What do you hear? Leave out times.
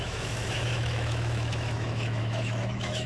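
Dusk waterhole ambience of birds calling and frogs croaking, with a steady rapid high chirping running underneath.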